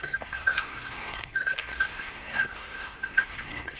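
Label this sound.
cowbell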